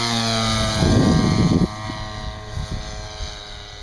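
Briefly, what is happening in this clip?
Radio-controlled model aeroplane flying past.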